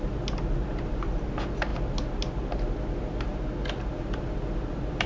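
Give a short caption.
Computer keyboard keys and mouse buttons clicking while shortcuts are entered: about fifteen short, scattered clicks, a few in quick pairs, over a steady low hum.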